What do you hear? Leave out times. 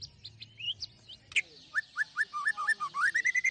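White-rumped shama (murai batu) singing: a few rising whistles.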